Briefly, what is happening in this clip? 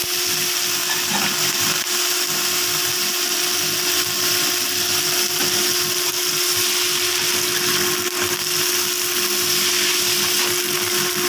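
Steady sizzle of black fungus, garlic and flowering chives stir-frying in a wok, under a constant motor-like hum, with the odd scrape of the spatula.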